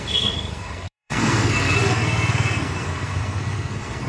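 Road traffic with a vehicle engine running steadily. The sound drops out completely for a moment about a second in, and a brief high-pitched tone sounds near the start and a longer one about two seconds in.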